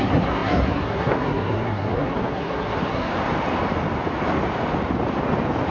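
Empty container flat wagons of a freight train rolling past, a steady noise of steel wheels running on the rails.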